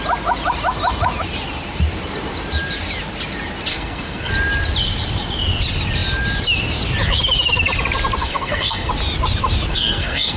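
Southern yellow-billed hornbill giving its clucking call, a fast run of low clucks about seven a second, at the start and again in the second half. Other birds chirp and trill higher up, with short falling trills the loudest sounds in the second half.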